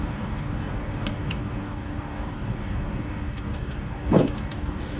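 Steady low hum inside the cabin of a 2014 Audi S4 with its electrics on, with a few faint clicks of the dashboard controls being operated. About four seconds in there is one short sound that slides down in pitch.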